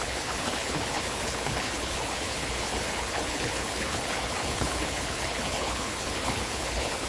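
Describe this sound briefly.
Steady heavy rain falling in a thunderstorm, with scattered sharper drop ticks.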